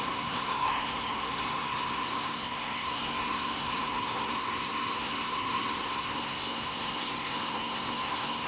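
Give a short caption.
CNC milling machine spindle running while a half-inch slot drill cuts, interpolating a hole out to tapping size in a cast aluminium part under mist coolant. The steady machine whine carries a high whistle for much of the time and shifts in pitch several times as the cut changes.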